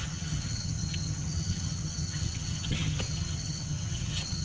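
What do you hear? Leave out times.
A steady high chirring of insects.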